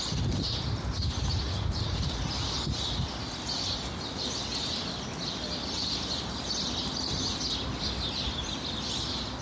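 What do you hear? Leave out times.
Many small birds chirping in a dense, continuous chatter.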